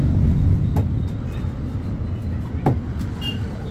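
Knife cutting a large fish into steaks on a wooden log chopping block, with two sharp knocks as the blade strikes the wood about two seconds apart, the second louder. A steady low rumble runs underneath.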